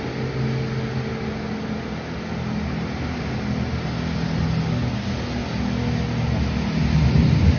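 Road traffic on a rain-wet street below: vehicle engines and tyre noise, a steady hum that grows louder from about seven seconds in.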